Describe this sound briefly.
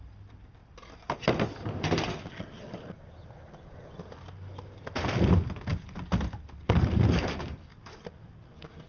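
Skateboard urethane wheels rolling on concrete, with board pops, scrapes along a concrete ledge and hard slaps and thuds of landing, in several separate tries with quieter spells between.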